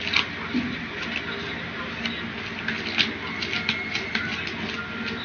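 Knife scraping and cutting at a raw parrotfish on a wooden cutting board while cleaning it: irregular scrapes and clicks.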